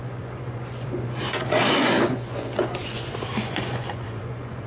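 CutterPillar Pro paper trimmer's blade drawn along its rail, slicing through a sheet of cardstock in one short rasping swipe about two seconds in, with a click just before it and a few light clicks and paper rustles after.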